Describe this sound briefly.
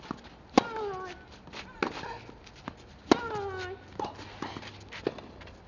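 Tennis rally on clay.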